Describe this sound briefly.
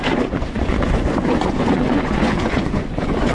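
Canyon Strive enduro mountain bike rolling down a rough trail: a continuous rumble of tyres over dirt and rock.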